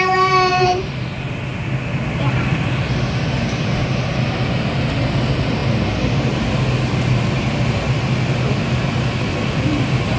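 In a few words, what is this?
hum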